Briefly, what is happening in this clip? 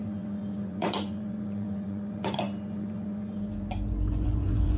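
Chopsticks and utensils clinking and knocking against a clay pot in separate strokes.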